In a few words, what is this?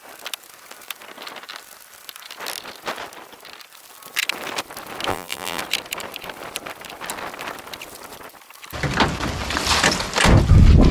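rain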